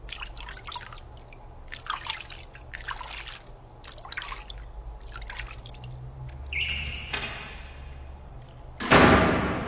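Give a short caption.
Hands sloshing and splashing water in a shallow basin, over a low hum.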